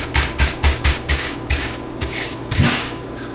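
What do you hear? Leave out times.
Bristles of a small paintbrush stroking oil-based polyurethane onto bare particle board, a soft brushing rub.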